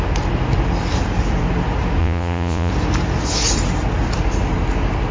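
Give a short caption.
Satin ribbon rustling and sliding through fingers as it is folded and pulled.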